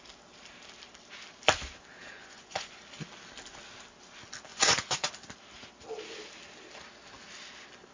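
Plastic postal mailer bag being torn and crinkled open by hand, with its bubble-wrap lining rustling. There are a few sharp rips about one and a half and two and a half seconds in, and a louder cluster of rips a little past the middle.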